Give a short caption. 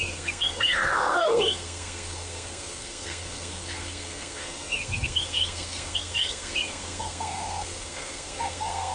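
Newborn lion cub calling for its mother, a contact call.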